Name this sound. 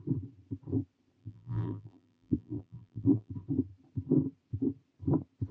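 fountain pen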